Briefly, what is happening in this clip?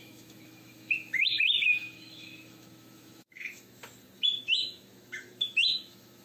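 Ruby-throated bulbul (kutilang emas) singing.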